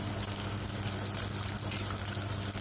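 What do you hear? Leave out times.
Rice and an egg sizzling in hot oil in a cast-iron skillet, with occasional scrapes and taps of a wooden spatula against the pan.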